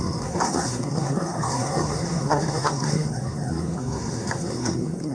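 Boat on the water: a steady low motor hum with water washing over it, broken by a few short sharp knocks.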